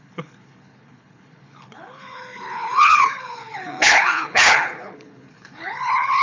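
A cat yowling at a looming stuffed toy, its two long drawn-out calls each rising and then falling in pitch. Between them come two short, sharp hisses about half a second apart: a defensive threat display.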